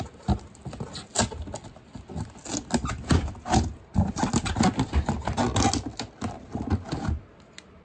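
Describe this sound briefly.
Scissors slitting packing tape along the seams of a large cardboard box, with cardboard scraping and flaps being handled. It is a run of irregular scratchy rasps and sharp clicks.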